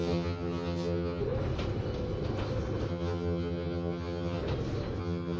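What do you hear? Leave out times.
Cabin ride noise of a Proterra BE40 battery-electric bus under way: steady road rumble with frequent rattles from the body and fittings.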